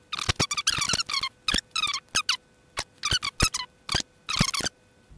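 Marker pen squeaking on paper in a quick run of short, high-pitched strokes as lines are drawn, stopping a little before the end.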